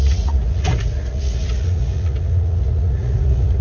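Steady low rumble of a car driving, engine and tyre noise heard from inside the cabin, with a short click about half a second in.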